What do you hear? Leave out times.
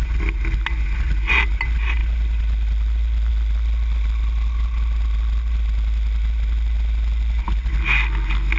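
Off-road vehicle engine running steadily while driving along a dirt trail, with a constant low rumble.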